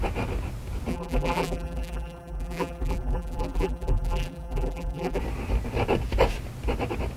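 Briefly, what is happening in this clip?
Extra-fine steel nib of a Kaweco Collection fountain pen scratching across paper as words are written, in short irregular strokes over a low steady hum.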